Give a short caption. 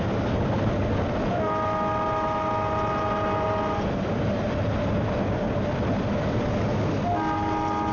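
Alco WDM3D diesel locomotive's horn sounded over the steady noise of the engine and wheels on rail at speed, heard from inside the cab.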